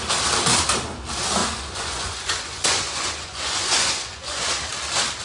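Plastic packing wrap rustling and crinkling as it is pulled out of a cardboard box, with a few sharper crackles.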